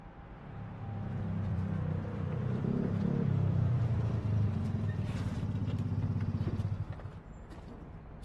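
Motorcycle engine running with a steady low pulse, building up and then cutting down sharply about six and a half seconds in, leaving fainter background noise.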